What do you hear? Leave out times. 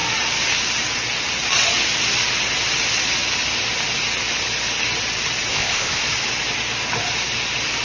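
Chicken pieces sizzling steadily on a round samgyeopsal grill pan, with a few light taps as chopsticks turn the pieces.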